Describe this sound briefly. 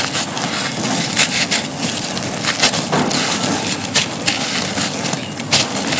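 Soft, dry cement clumps crushed and crumbled in bare hands over a heap of dusty cement powder: a continuous gritty crunching, dotted all through with sharp little crackles as pieces snap apart.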